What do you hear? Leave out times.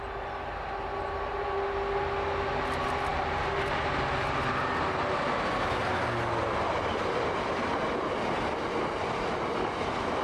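GBRf Class 66 diesel locomotive.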